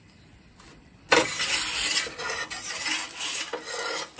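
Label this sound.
pizza peel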